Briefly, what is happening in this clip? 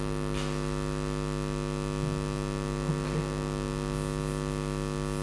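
Steady electrical mains hum, a low even buzz.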